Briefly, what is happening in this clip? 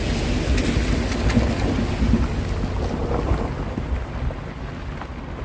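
Rain falling, with a motor vehicle passing on a wet road.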